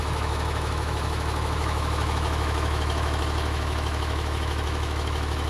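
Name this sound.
diesel engine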